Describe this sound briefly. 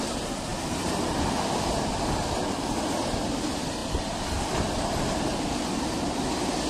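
Freight train of open-top coal wagons rolling past close by: a steady, loud rumble of wheels on the rails that swells and dips slightly as the wagons go by.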